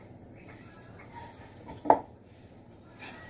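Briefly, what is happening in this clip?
Metal kitchen utensils clanking on a floor-level kitchen surface.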